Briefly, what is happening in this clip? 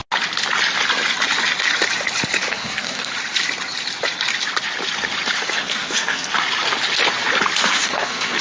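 Floodwater trickling and lapping, a busy, irregular patter of small splashes.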